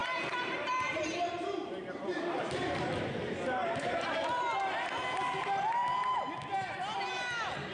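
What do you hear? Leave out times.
Basketball bouncing on a hardwood gym floor during play, under steady shouting from players and spectators echoing in the hall.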